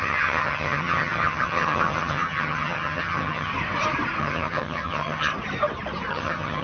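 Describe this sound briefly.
A large flock of 40-day-old chickens calling all at once: a steady din of many overlapping voices.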